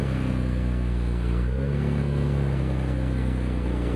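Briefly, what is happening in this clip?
2023 Nissan Z's 3.0-litre twin-turbo V6, breathing through catless downpipes and a Fast Intentions TDX-style X-pipe catback, idling fast just after starting.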